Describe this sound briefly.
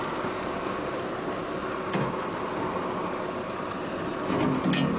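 Four-wheel-drive vehicle's engine running at low speed, heard from inside the cabin as it crawls over a rough track. The sound is a steady hum.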